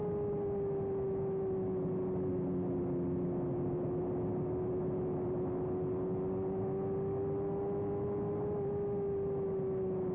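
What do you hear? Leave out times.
Small-displacement racing motorcycle engine held at high revs under the onboard camera.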